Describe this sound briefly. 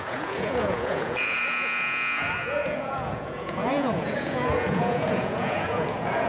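Basketball dribbling and bouncing on a hardwood gym floor amid crowd voices.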